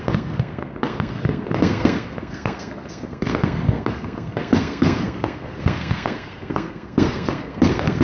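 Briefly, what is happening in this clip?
Many fireworks and firecrackers going off together, a dense, unbroken barrage of overlapping bangs and crackles.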